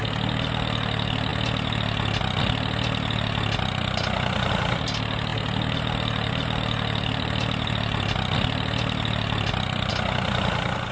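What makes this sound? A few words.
tractor engine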